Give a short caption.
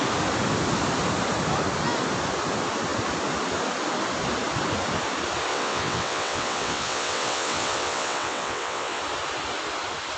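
Sea surf breaking and washing up the beach.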